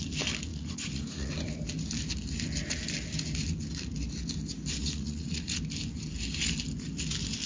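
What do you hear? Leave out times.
Dry raffia strands rustling and crinkling faintly as they are looped and tied into a bow by hand, a steady scatter of soft crackles with a few louder ones.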